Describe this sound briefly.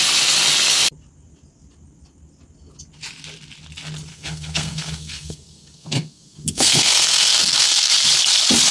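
Pieces of fish sizzling as they fry in hot oil in a wok.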